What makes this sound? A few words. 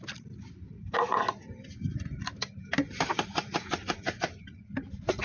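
pouring water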